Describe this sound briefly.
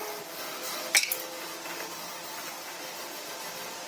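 Sandpaper rubbed by hand back and forth over carved wood: a continuous scratchy rasping.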